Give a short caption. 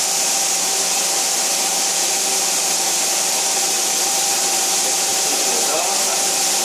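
Vertical machining center running: a steady whirring hiss with a constant mid-pitched whine.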